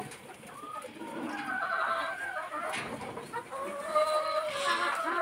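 A flock of hens clucking, with many short calls overlapping one another.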